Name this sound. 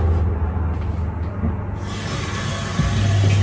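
water tap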